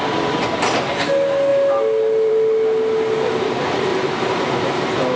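Bombardier ART train doors sliding open at a station stop, over the car's steady background noise. A two-note falling chime sounds as the doors open, each note held for over a second.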